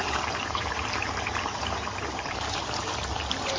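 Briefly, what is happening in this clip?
Boiled chicken pieces deep-frying in hot oil in an iron kadai: steady sizzling, dotted with many small pops and crackles.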